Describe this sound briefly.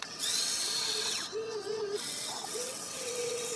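Huina RC excavator's electric motors whirring in stop-start bursts as the boom and bucket move through sand, with two sharp clicks.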